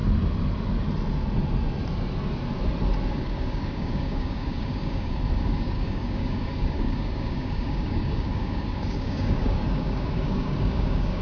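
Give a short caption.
Steady low rumble of a car driving at road speed, heard from inside the cabin: engine and tyre noise.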